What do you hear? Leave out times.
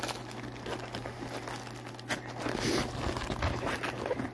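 A cardboard snack-cake box being handled and opened while a cellophane-wrapped cake is pulled out.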